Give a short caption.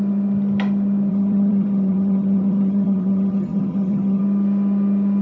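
A steady low mechanical hum, with a few faint clicks and taps as spring-roll wrappers and a metal spoon in a bowl are handled.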